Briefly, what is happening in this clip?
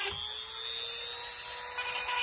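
Handheld rotary tool with a 7/32-inch grinding stone sharpening chainsaw chain cutters one tooth at a time. The motor whines steadily and its pitch dips each time the stone bears on a tooth.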